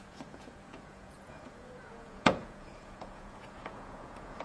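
A plastic push-pin rivet clip on a car's upper grille panel being worked out with a plier-type trim clip removal tool. There is one sharp click about halfway through, as the clip pops, and a few faint ticks of the tool against the plastic.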